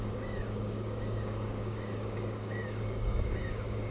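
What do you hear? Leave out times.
Osprey calls: a series of about ten short, arched whistled chirps, over a steady low electrical hum.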